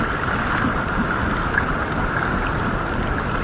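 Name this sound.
wind and water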